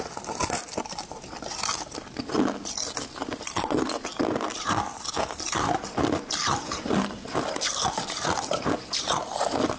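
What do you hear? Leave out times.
Hard ice being bitten and crunched: thin sheets of clear ice cracking between the teeth and snapping in the hands, a dense, irregular run of sharp cracks and crackles.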